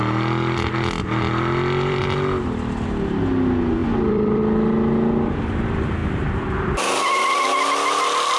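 Car engine revving, its pitch dipping and rising, then about six and a half seconds in it cuts abruptly to a steady, high tyre squeal.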